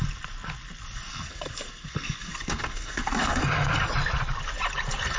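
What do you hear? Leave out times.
Fresh fish being scooped by hand from a styrofoam fish box into a plastic basin: wet slaps and slithering of fish with irregular knocks and clicks of the plastic, over a steady low hum.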